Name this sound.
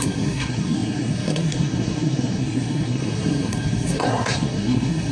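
blender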